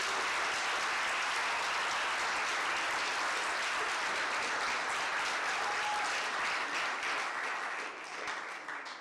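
An audience applauding loudly and steadily, tapering off near the end.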